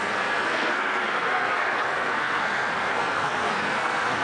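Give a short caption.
A freight train of wagons carrying lorry semi-trailers running past at speed: a loud, steady rush of wheels on rail with a high tone that drifts slowly lower.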